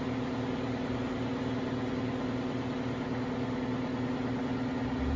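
A loud electric shop machine running with a steady hum that drowns out speech, switched off near the end so that it stops abruptly.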